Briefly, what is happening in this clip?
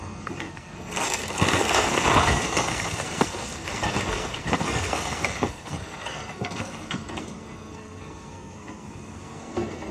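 A John Deere excavator's engine runs steadily while its bucket tears into a wooden house. Three long spells of crashing timber and roofing debris come through.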